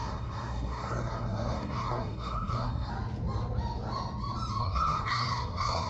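Four-week-old Labrador puppy crying in short, high-pitched whines and squeals, louder and more frequent over the last second or two.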